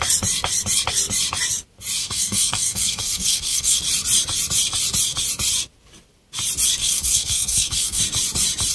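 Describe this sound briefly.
Steel deba knife blade rubbed back and forth on a Shapton Glass 320-grit whetstone, in rapid, even strokes.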